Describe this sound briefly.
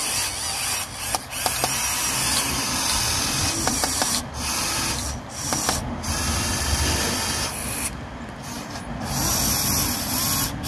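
Electric motors and gearboxes of a Huina 1580 RC excavator whirring as the boom, arm and bucket move, starting and stopping often.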